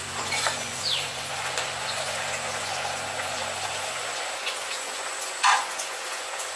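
Potatoes boiling in a pot, a soft steady hiss, with one sharp knock of a utensil against the pot a little past halfway and a short clatter about a second later.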